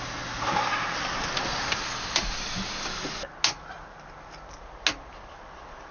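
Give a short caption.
Cordless drill driving screws through a plywood sheet into a wooden frame.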